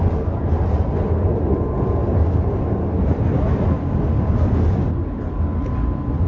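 Tram running, heard from inside the passenger car: a steady low rumble of wheels and running gear, with a thin steady whine over it.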